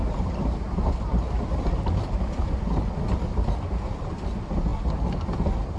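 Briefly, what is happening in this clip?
Pedal boat's pedal-driven paddle wheel and crank mechanism running, a steady mechanical clatter and churn with scattered sharp clicks.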